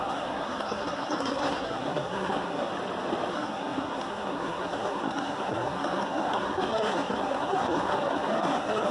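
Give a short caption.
Steady, faint rush of a flowing river.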